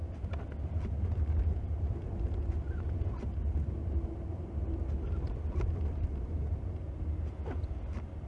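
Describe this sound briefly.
Car cabin noise while driving slowly on a snow-covered road: a steady low rumble of tyres and engine, with a faint steady hum and scattered light clicks.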